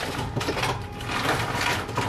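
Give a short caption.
Plastic bag of frozen tropical fruit chunks crinkling as it is shaken, with the pieces clattering irregularly into a blender cup.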